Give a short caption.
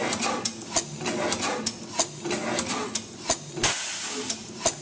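15 HP St. Mary's sideshaft hit-and-miss gas engine running.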